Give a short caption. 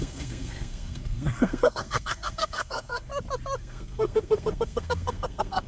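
Car running, heard from inside the cabin as a steady low rumble.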